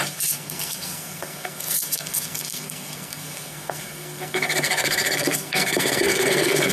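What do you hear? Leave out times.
1200-grit sandpaper on a hand block rubbing across a heat-treated steel knife blade. Short scratchy strokes and handling clicks come first.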